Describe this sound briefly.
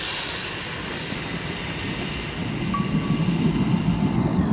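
Two electric RC cars, a brushless HSP Kidking Pro 1/16 truck and a brushed WLtoys A959 Vortex buggy, accelerating away together on wet asphalt. Their motors and gears whine over a hiss of tyres on the wet surface, and the sound fades as they pull away.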